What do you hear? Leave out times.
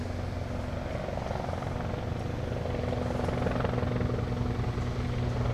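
Steady low mechanical drone made of several held low hum tones, swelling and easing slowly over the half minute.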